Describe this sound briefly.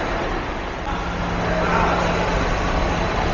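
Steady low rumble of a large airport terminal hall.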